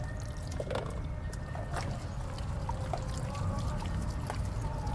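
Mortar and pestle mashing wet peanut-and-petis sauce for tahu tek, with soft wet squishing and scattered sharp clicks of a spoon and pestle against the mortar, over a steady low rumble.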